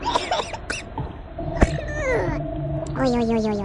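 A woman eating with her mouth full: wet chewing and mouth clicks, a sharp click a little under two seconds in, then two falling hums, the longer one near the end.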